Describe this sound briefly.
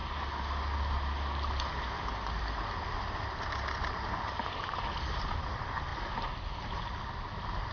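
Outboard motor of a small open boat running at low speed in the shallows, with water sloshing and wind on the microphone.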